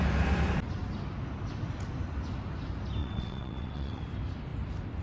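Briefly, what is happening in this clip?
Outdoor city background noise.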